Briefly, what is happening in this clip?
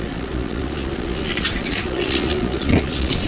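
Small plastic puzzle pieces being handled and set down by gloved hands: a few light clicks and taps.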